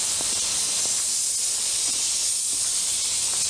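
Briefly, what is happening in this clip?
Small narrow-gauge 0-4-0 steam locomotive, a replica of a Lewin engine, hissing steam steadily as it moves off.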